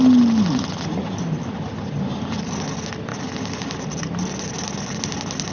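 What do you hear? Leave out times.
Dampened leather edge being burnished with a wooden slicking stick: quick back-and-forth rubbing in bursts with short pauses between strokes, matting the edge fibres down to a slick, shiny finish.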